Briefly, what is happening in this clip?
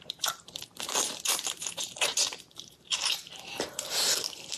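Close-up crunching and cracking of whole raw soy-marinated shrimp being pulled apart by hand and bitten, shells snapping, mixed with wet chewing.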